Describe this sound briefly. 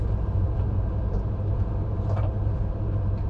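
Steady low rumble of the ambulance's engine heard inside the patient compartment, with scattered light rattles and clicks.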